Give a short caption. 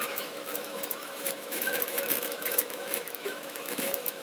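Thin wire being wound by hand around a small plastic rotor to make a motor coil: irregular light ticks and scratches as the wire drags and snaps against the plastic and fingers, over a faint steady hum.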